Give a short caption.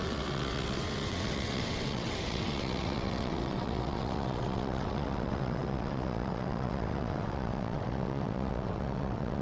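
V8 cars racing side by side at full throttle at highway speed, with heavy wind rush over the engine sound. After a cut, an engine pulls hard from about 60 mph: its revs climb steadily and drop sharply at each of three upshifts.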